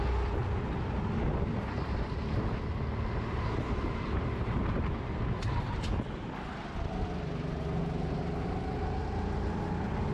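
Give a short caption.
Onboard sound of a Sodi RT8 rental kart's engine running hard. Its pitch rises as it speeds up and falls as it slows for corners.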